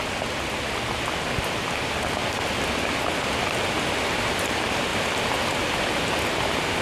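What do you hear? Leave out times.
Steady rain falling, with scattered sharp ticks of individual drops.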